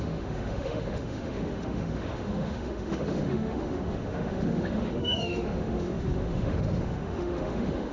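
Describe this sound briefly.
Indistinct voices over steady outdoor noise.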